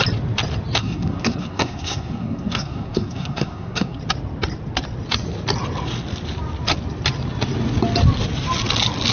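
Irregular sharp clicks and snaps, about two or three a second, as roots are cut and pulled off a freshly dug taro corm. A stretch of rustling and scraping comes near the end.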